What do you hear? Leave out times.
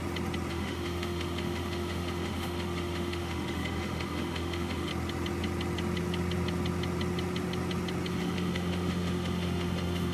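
Semi truck's diesel engine running while driving, heard from inside the cab.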